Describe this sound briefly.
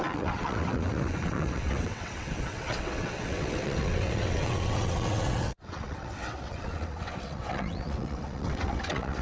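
JCB 3DX backhoe loader diesel engines running and working their hydraulic arms while digging a pipeline trench and handling pipe, heard across several cuts.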